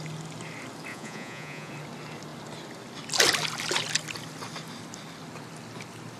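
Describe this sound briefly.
Muffled underwater pool sounds through a submerged phone microphone.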